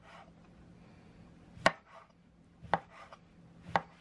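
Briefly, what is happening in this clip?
Knife chopping vegetables on a cutting board.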